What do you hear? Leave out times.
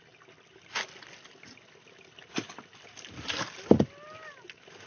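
A wooden-handled hand tool digging into stony soil between rocks.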